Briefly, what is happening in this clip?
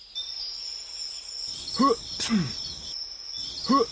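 Steady high-pitched cricket chirring.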